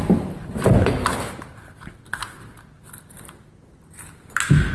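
Vinyl electrical tape being worked by hand: a short rasp about a second in, a few light clicks, then a louder sharp rip near the end as tape is pulled off the roll or cut.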